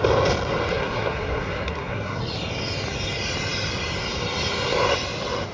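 Large-scale RC aerobatic plane's gasoline engine and propeller running at speed, the pitch sweeping up and down as the plane manoeuvres, then easing off near the end.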